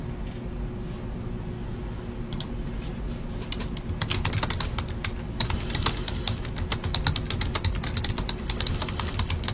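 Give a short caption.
Typing on a computer keyboard.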